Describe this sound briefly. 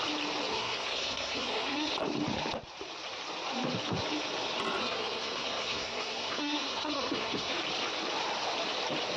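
Water running steadily from a tap, with a few knocks of utensils.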